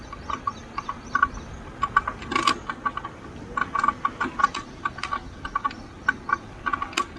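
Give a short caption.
A bicycle rattling and clicking as it is ridden along a road: a steady jingling rattle with many irregular sharp clicks and knocks.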